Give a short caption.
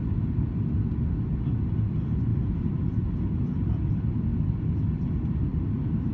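Steady low rumble of a Boeing 737-800's CFM56 engines and airflow heard inside the passenger cabin during the descent to landing, with a faint steady whine above it.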